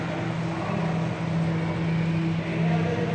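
A steady low hum over a constant noisy background.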